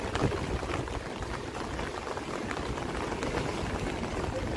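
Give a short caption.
Steady rain falling.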